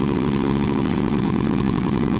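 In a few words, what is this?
chainsaw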